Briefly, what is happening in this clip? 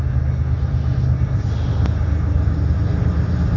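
Diesel locomotives of an approaching CSX freight train, a low steady engine rumble that grows gradually louder as the train nears.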